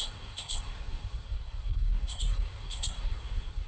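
Computer mouse button clicking: four pairs of quick, light clicks, two in the first second and two more just past the middle, over a low room rumble.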